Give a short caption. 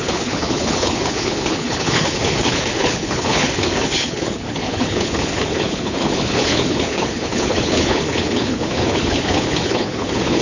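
Loaded freight wagons rolling past close by, their steel wheels clacking over the rail joints in an unbroken stream of clicks over a steady rumble.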